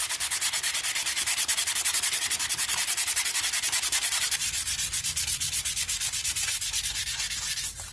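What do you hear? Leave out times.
Sandpaper rubbed by hand over corroded old sword parts.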